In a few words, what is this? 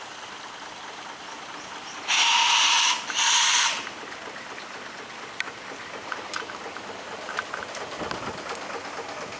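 steam whistle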